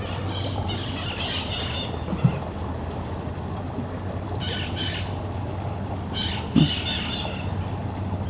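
Bird calls: a handful of short, harsh calls at uneven gaps over a steady low background hum.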